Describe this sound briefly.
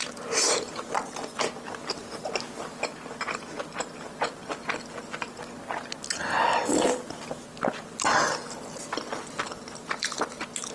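Close-miked chewing of kimchi stew and rice: a steady run of small wet mouth clicks and smacks.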